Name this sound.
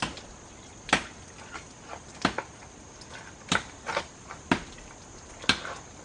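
wood strikes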